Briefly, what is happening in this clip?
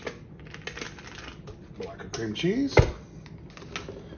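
KitchenAid tilt-head stand mixer motor running steadily while its flat beater creams butter and cream cheese.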